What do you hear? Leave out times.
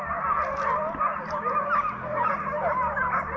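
A pack of deer hounds in full cry, many overlapping bays blending into one continuous chorus as they drive a deer on its trail.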